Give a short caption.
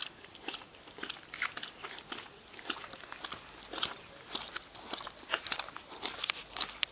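Six-day-old Miniature Bull Terrier puppies suckling at their mother's teats.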